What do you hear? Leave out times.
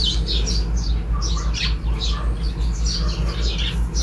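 Small birds chirping in quick, repeated short notes over a steady low rumble.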